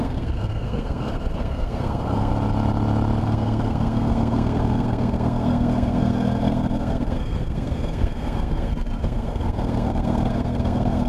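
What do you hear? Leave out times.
Motorcycle engine running under way.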